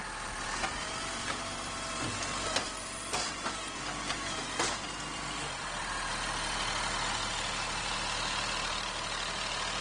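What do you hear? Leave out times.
Side-loader garbage truck's automated arm lifting and tipping a wheelie bin into the hopper and setting it back down, with sharp knocks and clatter from the bin and arm over the running diesel engine.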